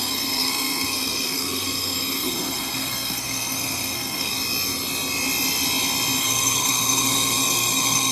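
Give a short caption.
Spectroil M/N rotating-disc oil analyzer during its measurement burn: a steady electrical buzz and hiss with several high whining tones, from the arc between the carbon rod electrode and the spinning carbon disc as it burns the oil sample.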